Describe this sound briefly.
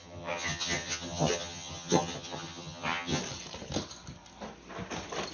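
A kitten growling low and rough during play, among scrabbling and light knocks of kittens tussling on a wooden floor and a cardboard scratcher. A small toy bell jingles on and off.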